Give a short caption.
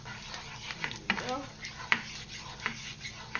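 Butter sizzling in a nonstick frying pan while a wooden spatula stirs and scrapes pollock roe through it, cooking the roe.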